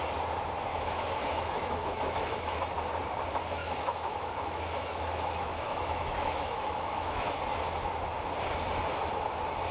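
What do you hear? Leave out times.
Freight train of container wagons rolling past at close range, its wheels clacking over the rail joints in a steady, unbroken run.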